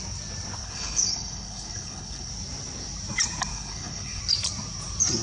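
Steady high-pitched insect drone with repeated short falling chirps, cut by two pairs of sharp, very short squeaks a little past the middle.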